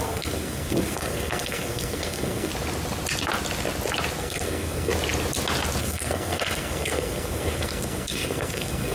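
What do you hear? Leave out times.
A person biting and chewing corn on the cob: many small, irregular crunches and clicks of kernels being bitten off and chewed, heard up close.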